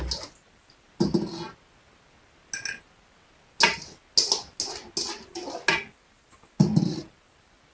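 Salted shredded cabbage being handled and packed into a glass jar by hand: a string of short, irregular rustling and crunching noises, busiest from about four to six seconds in.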